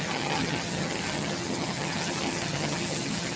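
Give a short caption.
Indian Railways passenger coaches passing at speed close by, their wheels rumbling and clattering on the track in a loud, continuous rush.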